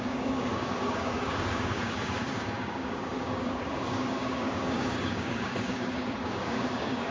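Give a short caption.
Freight train of tank cars rolling past at speed: a steady rumble and clatter of steel wheels over the rails, with a constant low hum beneath it.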